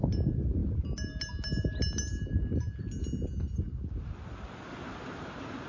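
Bells on grazing goats and sheep clinking and ringing at irregular moments over a low rumble. After about four seconds the bells stop and the sound drops to a steady soft hiss.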